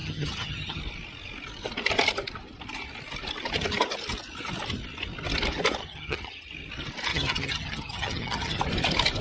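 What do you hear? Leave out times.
Mountain bike running fast down a dirt forest trail, heard from a handlebar-mounted action camera: tyres rolling over dirt and roots and the bike rattling over bumps, with a low rumble of wind on the microphone.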